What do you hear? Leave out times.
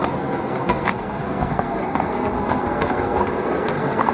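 LGB G-scale model train with a rack-and-pinion electric locomotive running along its track, heard from on board: a steady motor and wheel whirr with small clicks over the rail joints and a couple of sharper clicks.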